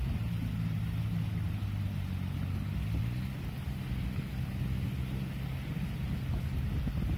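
A motor engine running steadily with a low hum, over a constant hiss.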